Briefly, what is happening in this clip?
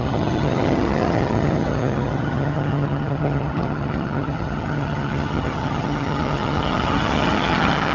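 Fire engine driving past.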